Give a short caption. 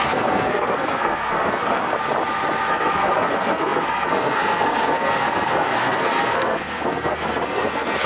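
Auto-rickshaw's small engine running steadily as it drives along a street, with road and traffic noise coming in through the open-sided cabin.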